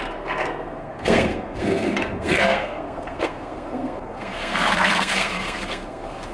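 The metal door of a domed brick oven is handled and lifted off with a sharp knock about a second in, followed by two lighter knocks. Then a metal baking tray scrapes out across the oven's brick floor.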